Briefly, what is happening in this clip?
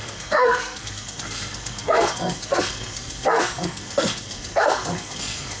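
Doberman barking over and over in runs of quick barks.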